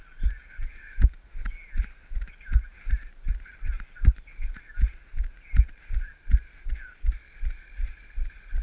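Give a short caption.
A runner's footfalls jolting a carried camera.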